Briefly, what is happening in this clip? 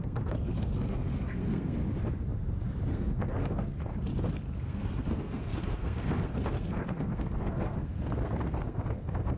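Steady wind rush buffeting the microphone of a moving scooter's camera, with the scooter's engine running underneath.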